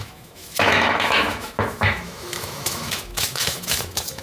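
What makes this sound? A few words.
playing cards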